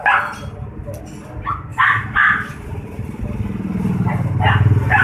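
A dog barking in short, repeated barks, the loudest two about two seconds in. A low engine hum builds underneath in the second half.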